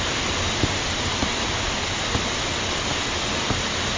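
Steady hiss of microphone background noise, with a few faint taps from a stylus writing on a tablet screen.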